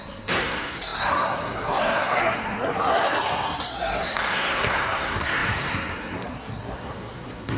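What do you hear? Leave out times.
A basketball being dribbled and bounced on a hardwood court during play, heard as repeated sharp knocks, with players' voices calling out and echoing in a large sports hall.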